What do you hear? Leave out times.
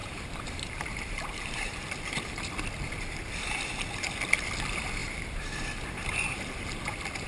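Kayak being paddled through shallow sea water.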